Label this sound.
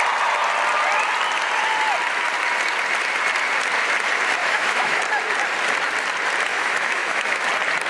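crowd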